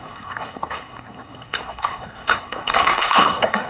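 Crab-leg shells cracked and snapped apart by hand, with chewing: a scatter of sharp cracks, busiest and loudest about three seconds in.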